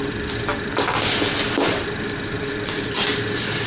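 Rustling and light handling noises, with a sharp click a little under two seconds in: a small tablet and its charging cable being handled and set down on a wooden tabletop.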